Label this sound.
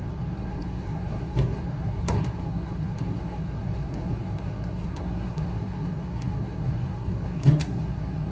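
metal hardware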